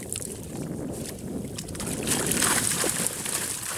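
Water splashing and dripping off a cast net as it is hauled hand over hand out of the river with fish in it, over a steady low rumble of wind on the microphone.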